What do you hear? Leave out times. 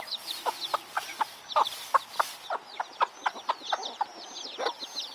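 Chickens clucking and peeping.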